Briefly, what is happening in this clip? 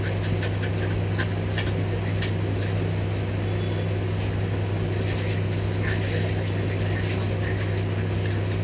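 Light scratching and ticking of a pointed tool scraping corrosion off copper traces on a laptop motherboard, in scattered irregular strokes over a steady low hum.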